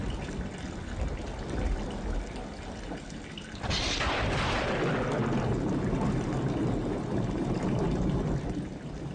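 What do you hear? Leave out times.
Rainwater pouring off the edge of a tiled roof in a thunderstorm.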